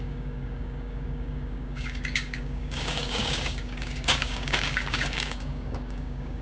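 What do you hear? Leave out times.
Refrigerator humming steadily.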